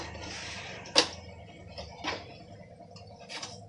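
Four light sharp clicks spaced about a second apart around a metal cooking pot of simmering kurma, over a low steady hum.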